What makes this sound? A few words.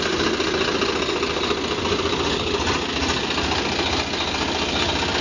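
tractor engine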